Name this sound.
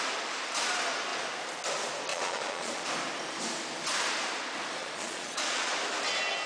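metal banging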